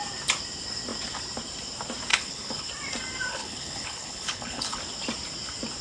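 Crickets chirring, a steady high-pitched background, with scattered sharp clicks and smacks from eating barbecue skewers and rice by hand; the loudest click comes a little past two seconds in.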